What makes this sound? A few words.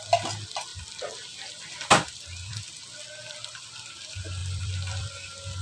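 frying food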